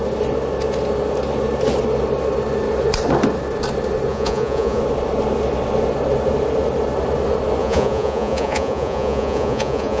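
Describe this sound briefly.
Steady hum and whir of running electrical equipment, with scattered light clicks and knocks as battery cables are handled and fastened to an inverter's terminals.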